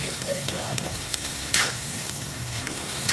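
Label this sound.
stir-frying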